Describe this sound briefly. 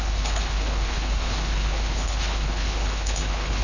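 Computer mouse clicking.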